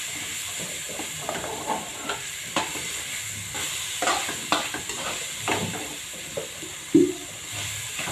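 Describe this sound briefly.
Spatula scraping and tapping against a wok while spice paste sizzles in hot oil. The stirring ticks and knocks repeatedly over a steady frying hiss.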